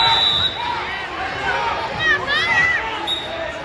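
A referee's whistle blows once, a short steady shrill tone, to restart a youth wrestling bout. Spectators and coaches then shout and yell in a reverberant gym.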